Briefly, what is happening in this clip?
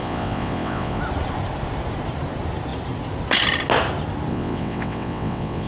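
A traditional wooden longbow shot.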